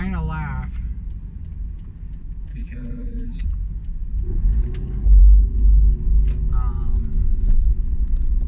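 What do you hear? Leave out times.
Steady low rumble of a car's engine and tyres, heard from inside the cabin while driving.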